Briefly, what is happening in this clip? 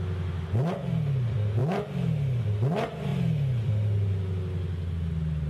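BMW M3 E92's V8 revved at standstill through a Supersprint full exhaust with sports cats, centre resonators and open, valve-free test end pipes.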